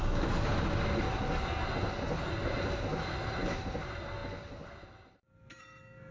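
A passenger train passing over a level crossing: a loud, steady rush and rumble of wheels on the track. The crossing's warning alarm sounds faintly underneath. The train sound cuts off abruptly near the end, and other steady tones take over.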